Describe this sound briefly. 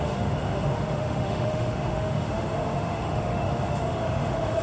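Hokuriku Shinkansen train running, heard from inside the passenger car: a steady low rumble with a faint tone that climbs slowly in pitch.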